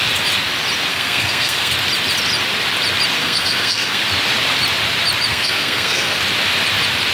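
Steady rush of running water, with faint, scattered high chirps of small birds.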